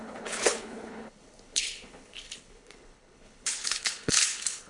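Bread slid into a pop-up toaster slot with a short scrape and click about half a second in, followed by a few brief crunchy scraping sounds, the busiest cluster near the end.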